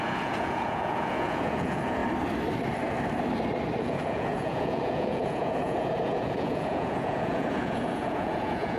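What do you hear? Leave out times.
Electric locomotive hauling passenger coaches approaches, passes close by and draws away.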